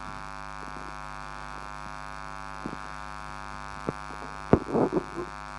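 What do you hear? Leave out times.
Steady electrical mains hum, a buzz made of many even overtones. A few faint clicks and knocks sound over it.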